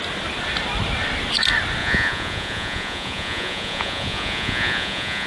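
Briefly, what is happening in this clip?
A chorus of many birds chirping and calling over a steady high drone.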